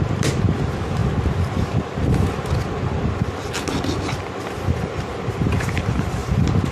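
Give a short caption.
Cardboard shipping box being cut open with a knife blade: scraping and tearing through packing tape and a paper label, with the cardboard flaps rustling.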